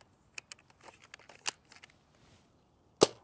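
Nerf Rival Curve Shot Flex blaster handled and primed with a series of small plastic clicks, then fired once a little over two and a half seconds in with a single sharp snap.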